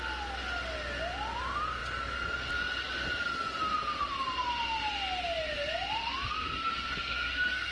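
Emergency vehicle siren wailing slowly. In each cycle of about four to five seconds it rises quickly in pitch, then falls slowly, with a steady high tone and a steady low rumble under it.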